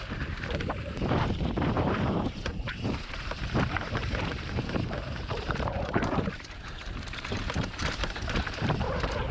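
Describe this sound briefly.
Wind rushing over the microphone of a mountain bike descending a rocky dirt singletrack, with the tyres crunching on the trail and frequent knocks and rattles as the bike rides over stones.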